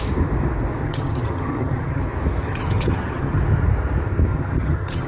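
Handling noise from a fishing rod turned in the hand close to the microphone: four brief bursts of soft clicking and rustling over a steady low rumble.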